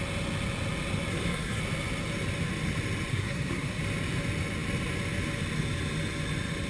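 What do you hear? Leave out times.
Turner T-40 light aircraft's piston engine and propeller droning steadily in flight, heard from inside the small cockpit with wind noise.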